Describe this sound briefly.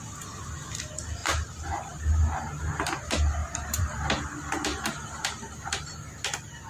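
Phillips screwdriver driving a small screw into a plastic motorcycle body panel: irregular light clicks and ticks of the tool and screw.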